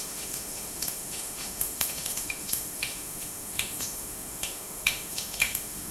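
Mustard and cumin seeds sizzling in hot oil in a pan, with irregular sharp pops and crackles as the seeds splutter, several a second. The crackling is the sign that the tempering (tadka) is done.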